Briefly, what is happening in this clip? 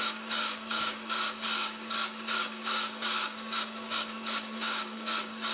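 Model railway turntable drive mechanism running as the deck turns.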